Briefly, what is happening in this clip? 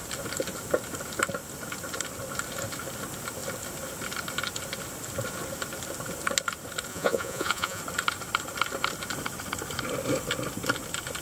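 Underwater sound picked up by a submerged camera on a rocky reef: a dense, continuous crackle of tiny clicks over a steady hiss.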